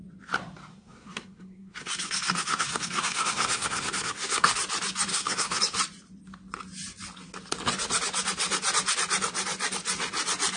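Quick back-and-forth sanding strokes on a thin metal aerosol can, in two spells of about four seconds each with a short pause between.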